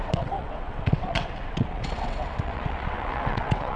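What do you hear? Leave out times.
Footballs being kicked and passed on artificial turf: sharp thuds at irregular intervals throughout, with distant voices of players calling.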